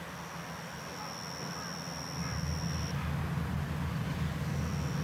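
Diesel engine of a two-car Kominato Railway KiHa 200-series railcar running as the train approaches, a low steady hum that grows louder about two and a half seconds in.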